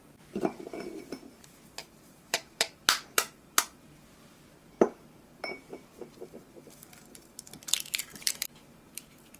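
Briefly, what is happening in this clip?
A kitchen utensil clinking and scraping against a bowl in irregular taps while ingredients are mixed.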